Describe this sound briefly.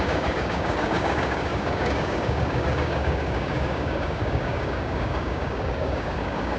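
Railway cars rolling past, their wheels running steadily over the rails as a continuous loud noise.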